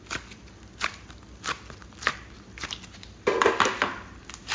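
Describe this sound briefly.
Slime being pulled, pressed and kneaded by hand: an irregular run of small sticky pops and clicks, with a few louder, longer squishes.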